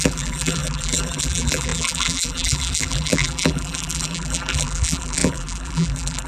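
Machete blade shaving a thin bamboo strip down into a bamboo nail: a run of short, sharp scraping strokes, irregular, about two or three a second.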